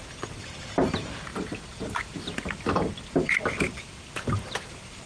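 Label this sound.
bamboo shoot peeling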